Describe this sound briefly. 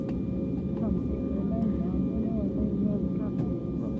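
Steady cabin noise of an Embraer 195 jet airliner heard from inside the cabin: its twin turbofan engines give an even rush with a constant low hum and fainter whines over it.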